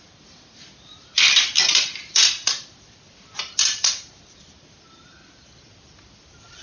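A long ruler being handled on fabric over a stone floor: two bursts of clattering and scraping, one about one and a half seconds in and a shorter one about three and a half seconds in.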